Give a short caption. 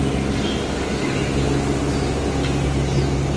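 Outdoor ambience: a steady low hum, with short bird chirps scattered through it.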